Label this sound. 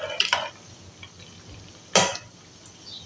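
spoon stirring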